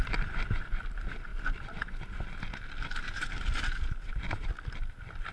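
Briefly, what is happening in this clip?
Mountain bike riding, heard from a handlebar- or chest-mounted camera: wind buffeting the microphone and rumble from the tyres and frame, with surges of louder low rumble and scattered sharp rattles and knocks over bumps.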